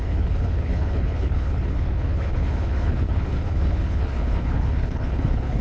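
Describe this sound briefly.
Harley-Davidson Road Glide's Milwaukee-Eight 107 V-twin running at low road speed in slow traffic, a steady deep rumble heard from the rider's seat.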